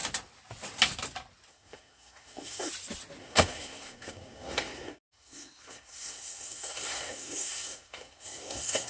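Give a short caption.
Split bamboo slats rattling, scraping and knocking against a bamboo wall frame as they are pulled, woven in and fitted, in irregular bursts with a few sharp clacks.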